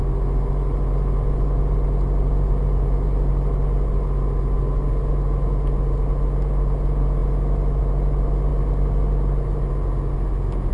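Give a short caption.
A car driving along a tarred road, heard from inside the cabin: a steady low rumble of engine and tyre noise.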